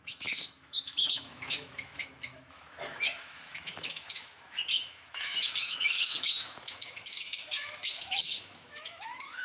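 A colony of lovebirds chirping, many short, sharp calls overlapping; the chatter grows denser and louder about halfway through.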